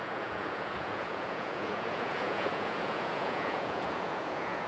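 Sea surf breaking and washing on a sandy beach, a steady rush of waves that swells a little midway.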